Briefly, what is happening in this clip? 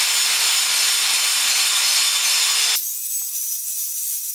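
Handheld angle grinder running and grinding down high spots on a forged O1 tool steel blade, a steady grinding noise with a constant motor whine.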